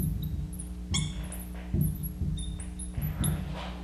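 Marker squeaking on a glass lightboard as words are written: a run of short, high squeaks with a few sharper taps of the pen stroke. A faint low electrical hum runs underneath.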